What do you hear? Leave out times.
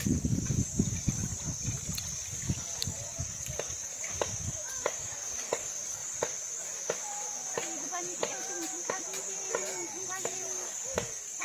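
Steady high-pitched droning of insects, with scattered sharp clicks.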